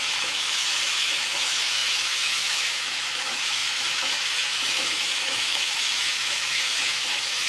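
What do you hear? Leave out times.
Minced chicken and chopped garlic sizzling steadily in hot oil in a non-stick frying pan while being stir-fried with a wooden spatula.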